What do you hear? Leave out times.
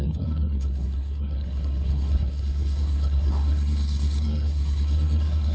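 Ford F800 truck's 6.1L V8 gas engine running steadily.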